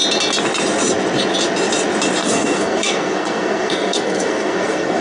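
Light metallic clinks and knocks from handling a hot ceramic casting flask and metal tools: a quick cluster in the first second, one more about three seconds in. A steady machine hum runs underneath.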